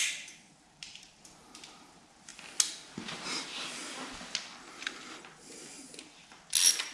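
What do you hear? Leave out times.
Hand socket ratchet clicking in short runs as a bolt is done up on the timing-chain end of an engine block, mixed with clinks and knocks of the tools.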